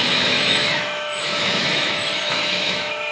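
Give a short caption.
Electric hydraulic pumps of a 1/12-scale metal RC excavator running with a steady whine.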